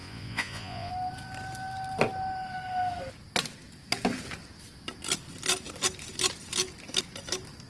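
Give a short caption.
Machete chopping purple sugar cane stalks.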